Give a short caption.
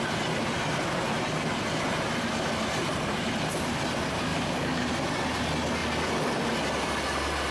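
Express train's passenger coaches rolling past at speed, their wheels running loudly over the track.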